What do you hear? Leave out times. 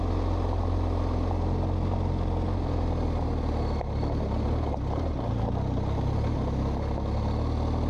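Motorcycle engine running at a steady low speed on a gravel road.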